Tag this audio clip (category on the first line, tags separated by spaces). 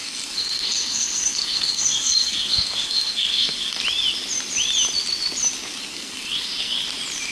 Soundscapes > Nature
sound-installation Dendrophone natural-soundscape field-recording raspberry-pi phenological-recording data-to-sound weather-data alice-holt-forest nature soundscape modified-soundscape artistic-intervention